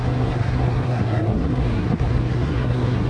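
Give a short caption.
Harley-Davidson V-twin motorcycle engine running steadily on the road, a constant low engine note over a rushing haze of noise.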